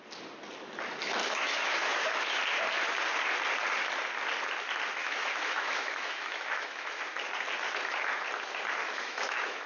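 A room full of people applauding, the clapping swelling quickly about half a second in and slowly thinning out near the end.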